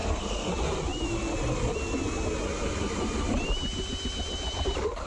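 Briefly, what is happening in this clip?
Cordless drill spinning a 150 mm ice auger through thick ice: a steady motor whine over a grinding churn.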